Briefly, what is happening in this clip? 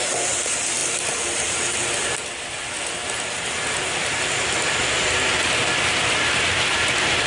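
N-gauge model electric trains running on the layout's track: a steady whir and rattle of wheels and motors.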